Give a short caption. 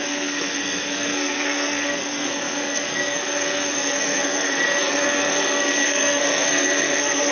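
Airliner's jet engines running, a muffled growl: a few steady whining tones over a broad, even rush.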